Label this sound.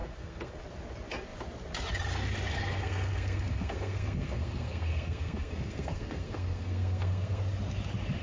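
vehicle motor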